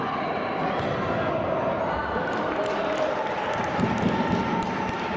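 Players and spectators calling out, their voices echoing through a large sports hall, over the thuds of a futsal ball being kicked and bouncing on the wooden court. Sharp short taps join in from about halfway through.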